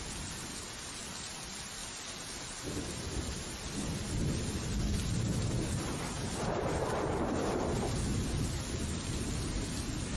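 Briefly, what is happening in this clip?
Thunderstorm: steady rain with rolling thunder.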